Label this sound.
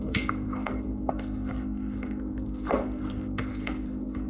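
dishes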